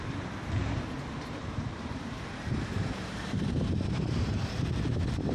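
Wind buffeting a phone microphone over a steady outdoor noise bed, the gusty rumble growing louder about three seconds in.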